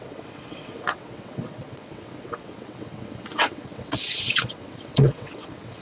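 A person quietly sipping beer from a glass: faint mouth and lip clicks, and a short breathy hiss about four seconds in.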